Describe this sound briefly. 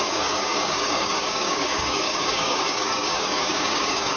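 Shower water running steadily and draining through a round metal floor drain.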